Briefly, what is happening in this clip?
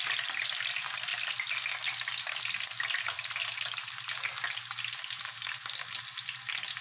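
Ragi-battered orange fritters deep-frying in hot oil in a nonstick pan: a continuous sizzle with fine crackles.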